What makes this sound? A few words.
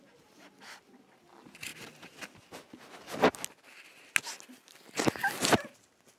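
puppy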